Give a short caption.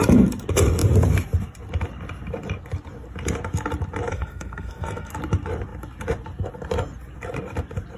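Hand handling of a stepper motor and a thin sheet-metal mounting plate being fitted together: irregular clicks, light metallic rattles, scrapes and rustles of paper and metal.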